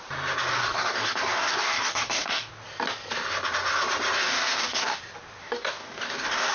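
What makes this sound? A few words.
card scraper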